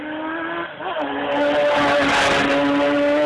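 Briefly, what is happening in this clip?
Hill-climb race car accelerating hard up the road, its engine note climbing in pitch and dropping back at each of about three upshifts.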